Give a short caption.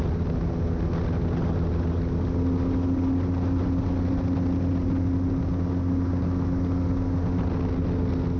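Airboat engine and propeller running steadily.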